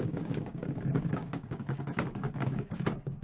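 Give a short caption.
Cardboard shipping case being opened and unpacked on a table: scattered thumps and knocks as the case and the shrink-wrapped boxes inside are handled.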